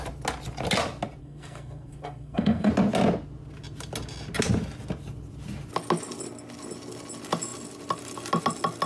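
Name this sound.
blender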